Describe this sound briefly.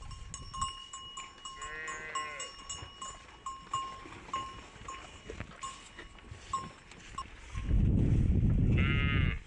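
A herd of cattle and calves crowded together, with a bell clinking on and off.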